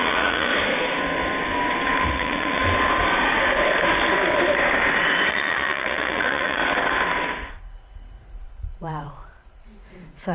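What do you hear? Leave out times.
Steady, dull machinery noise with whines that slide up and down, from the hydraulic motion gimbal (four roll cylinders and two pitch cylinders) rocking a full-size ship set on a soundstage.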